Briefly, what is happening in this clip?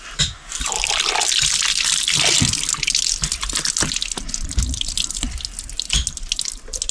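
Water running from a brass tap on a plastic water tank and splashing over a child's hands as she washes them.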